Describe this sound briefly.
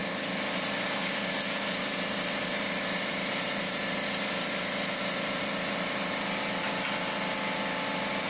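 Steady mechanical running noise from workshop machinery.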